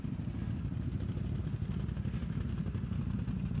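ATV engine idling, a steady low rumble.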